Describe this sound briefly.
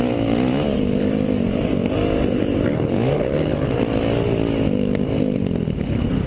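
Motocross bike engine at hard throttle off the race start. It comes in suddenly at once and runs loud throughout, its pitch climbing and dropping again and again as the rider shifts and works the throttle.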